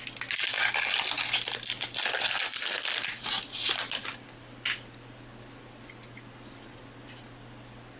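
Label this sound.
wrapping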